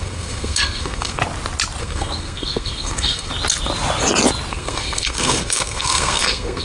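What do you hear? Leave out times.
A person eating fresh raw vegetables close to the microphone: crisp lettuce leaves rustling and crunching, chewing, and scattered sharp clicks of a metal spoon in a ceramic bowl.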